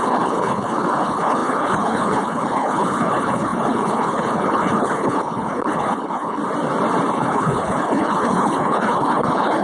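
Mountain stream cascading over rocks: a steady, loud rush of splashing white water.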